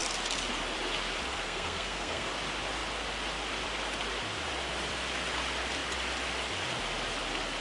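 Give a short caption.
Steady rushing of a swollen river running over rapids, an even hiss of moving water.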